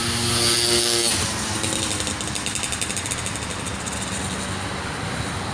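A motor vehicle's engine passes at a steady pitch, growing louder for about two seconds, then cuts off. Rapid, even clicking follows for about two seconds, about ten clicks a second, as a fishing reel is wound in to land a catfish.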